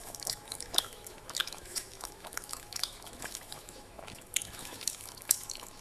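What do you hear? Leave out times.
Close-up eating sounds: chewing with many small irregular wet clicks, and fingers squishing rice mixed with cabbage curry on the plate.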